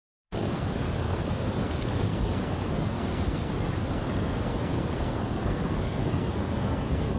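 Rushing water of river rapids and small cascades close to the microphone: a loud, steady rush that starts abruptly about half a second in. Near the end the higher part of the sound drops away and it turns duller.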